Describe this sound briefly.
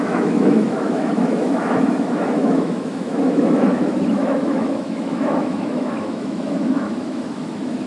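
Wind buffeting the microphone outdoors: an uneven noise that swells and fades in gusts throughout.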